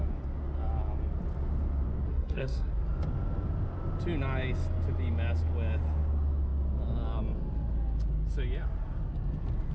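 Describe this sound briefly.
Classic Mini's engine and road noise heard from inside the cabin while driving: a steady low drone.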